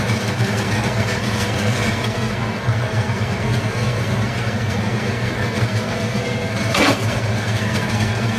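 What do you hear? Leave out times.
A steady low mechanical hum, like a motor running.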